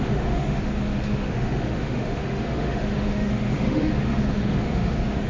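Steady low hum of a CAF-built MTR Tung Chung Line train standing at the platform with its doors open, its auxiliary equipment and air-conditioning running, with faint voices in the station.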